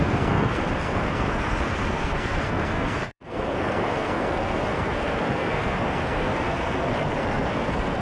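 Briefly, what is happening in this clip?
Loud, steady wind rushing over the microphone, mixed with road noise, from a vehicle travelling at highway speed.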